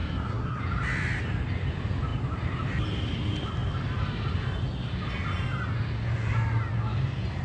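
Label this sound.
crow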